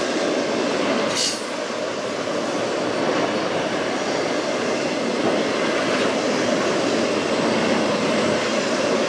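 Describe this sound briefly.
Freight train of autorack cars rolling past, giving a loud, steady rumble of steel wheels on the rails.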